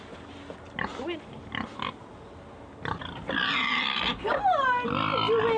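Pigs grunting briefly, then one pig squealing loudly for under a second, followed by several falling squeals, as a stubborn pig resists being pushed into a livestock transporter.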